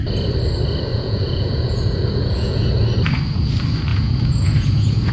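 Crickets and other insects chirring in a steady high trill over a low rumble. A few faint clicks and knocks come in the second half.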